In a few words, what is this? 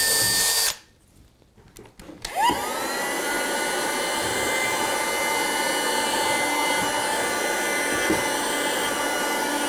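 cordless drill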